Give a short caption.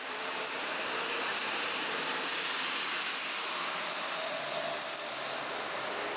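Busy city street ambience: a steady wash of traffic noise with scattered voices of passers-by.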